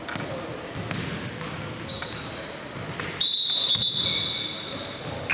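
A basketball bouncing repeatedly as it is dribbled on a hardwood gym floor, the hall echoing, with voices in the background. A steady high tone sounds for about a second past the middle.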